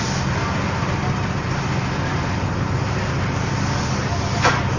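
First Fleet class ferry's engines running with a steady low drone, heard inside the passenger cabin. A single short sharp click sounds about three quarters of the way through.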